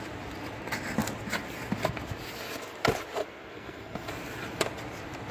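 Handling of a cardboard product box as its lid is opened and the contents are reached into: scattered light taps, clicks and rustles, with one sharper knock about two and a half seconds in.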